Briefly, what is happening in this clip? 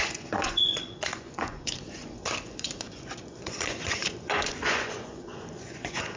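Tarot cards being gathered and handled: an irregular string of crisp clicks, snaps and rustles of card stock.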